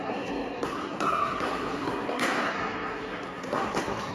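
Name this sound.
pickleball paddle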